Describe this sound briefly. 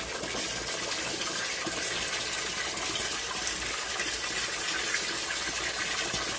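Water from a hose pouring steadily into a plastic bucket of sugar, a continuous splashing gush as the bucket fills for sugar syrup.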